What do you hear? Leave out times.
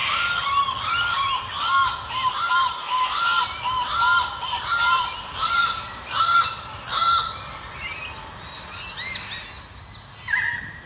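Channel-billed cuckoo calling.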